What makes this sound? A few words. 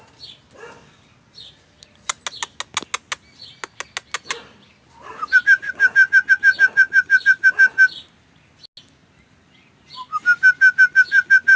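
whistle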